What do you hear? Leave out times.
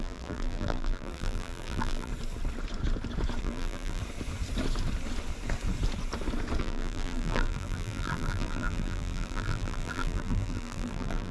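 Mountain bike riding a rocky trail: wind rushing over the microphone, with tyres rolling over rocks and the bike rattling in frequent irregular knocks and clicks.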